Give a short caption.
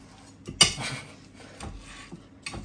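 Knife and fork clinking and scraping on a ceramic plate while cutting a pancake.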